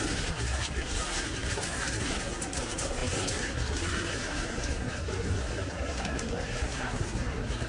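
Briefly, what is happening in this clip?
Outdoor street ambience: indistinct voices of passersby over a steady low rumble.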